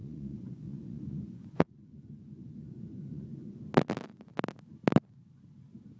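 Steady low rumble inside an airliner cabin during the takeoff roll. Several sharp knocks break through it, the loudest about four and five seconds in.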